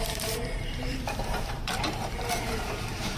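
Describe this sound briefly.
Handling noises.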